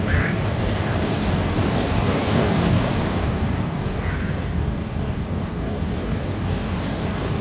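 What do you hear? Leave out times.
Steady wash of small sea waves against a rocky shore.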